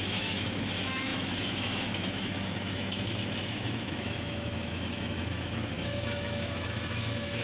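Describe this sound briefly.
Two Canadian Pacific diesel freight locomotives passing close by, engines droning steadily.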